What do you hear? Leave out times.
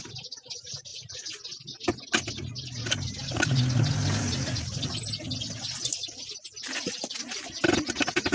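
Metal clinks and knocks of a motorcycle engine's aluminium crankcase halves being handled and fitted together.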